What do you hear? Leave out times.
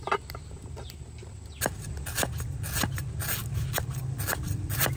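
Steel cleaver chopping on a thick wooden chopping block, slicing lemongrass.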